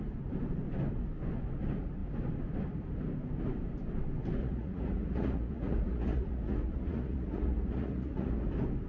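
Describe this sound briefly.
Tokaido Line local electric train running, heard from inside the carriage: a steady rumble with repeated wheel clicks over the rail joints.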